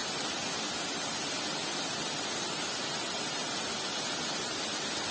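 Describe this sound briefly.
Small waterfall rushing steadily over rocks into a stream.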